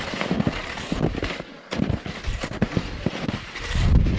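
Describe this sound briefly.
Wind buffeting the microphone in uneven low rumbling gusts, over the scuffing of wide hunting skis and felt boots moving through snow.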